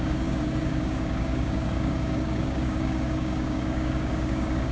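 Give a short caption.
Westland Scout helicopter in flight: the steady high whine of its Rolls-Royce Nimbus turboshaft over the fast, even beat of the rotor blades.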